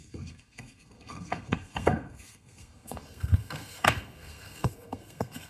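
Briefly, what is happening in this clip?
A dozen or so sharp, short cracks at uneven spacing, some in quick pairs and triplets, as the wooden floor transition strip is fastened down.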